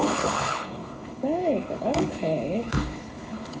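Battery-powered electric wine opener's motor whirring briefly as it works the cork, cutting off under a second in. Two sharp clicks follow, about a second apart.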